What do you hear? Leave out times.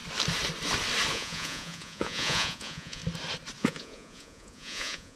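Kindling fire crackling in an open wood stove, with sharp pops now and then. Several louder rustling swishes come over it.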